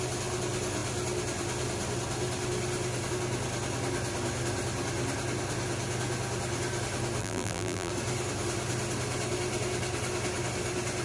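Steady electric hum of a barcode sticker making machine running, an even drone with no breaks.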